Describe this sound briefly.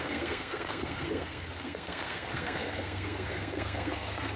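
Dogs wading through a shallow stream, water splashing and sloshing irregularly around their legs over the steady running of the stream.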